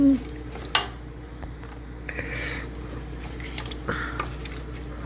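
A plastic spoon working a heap of fresh vegetables down into a large aluminium stockpot: a sharp knock against the pot about half a second in, then soft shuffling and squishing of the vegetables, over a steady low hum.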